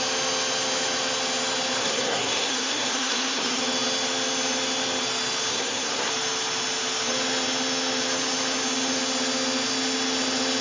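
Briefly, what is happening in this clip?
DeWalt 611 trim router on a LowRider 2 CNC cutting a full-depth 10.4 mm slot in HDPE with a single-flute 1/8" bit, running steadily.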